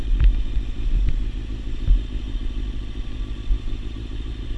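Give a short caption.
Motorcycle engine running while riding.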